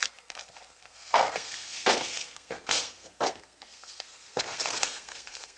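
A run of irregular sudden knocks and crashes, about half a dozen, the loudest about one and a half seconds in.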